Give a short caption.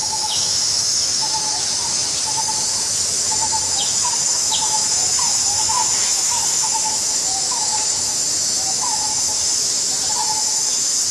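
Natural outdoor ambience: a steady, high-pitched insect drone throughout.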